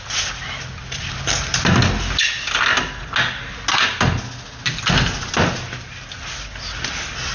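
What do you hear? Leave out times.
A key going into a door's lock cylinder and being turned: a string of sharp metallic clicks and rattles, with a few heavier knocks in between.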